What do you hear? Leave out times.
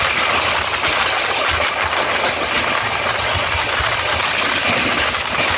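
Express passenger train running at speed, heard from an open doorway of a coach. The wheels on the rails and the rushing air make a steady loud rumble.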